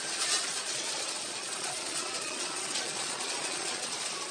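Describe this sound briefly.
Coin pusher arcade machine running.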